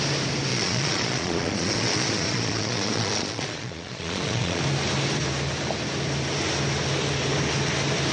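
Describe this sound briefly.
Boat running at speed through chop: a loud, steady rush of wind on the microphone and water spray over the steady drone of its engines.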